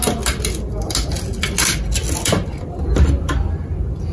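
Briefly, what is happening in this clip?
Light plastic clicks and handling noise from a toy RC car's plastic body shell and wiring being worked by hand, with about half a dozen sharp ticks at irregular intervals.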